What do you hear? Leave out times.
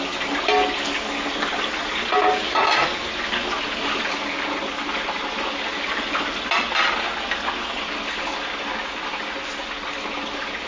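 Raw meat chunks tipped into hot oil in a large stainless steel stockpot, with a steady sizzle and several loud knocks and clatters as the pieces and their container strike the pot.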